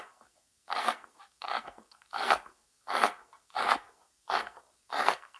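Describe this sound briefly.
Kitchen knife slicing through a lettuce heart on a cutting board.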